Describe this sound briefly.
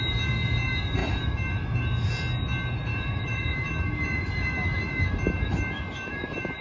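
A train of tank cars rolling slowly through a road grade crossing, its wheels making a steady rumble with occasional clicks over the rail joints.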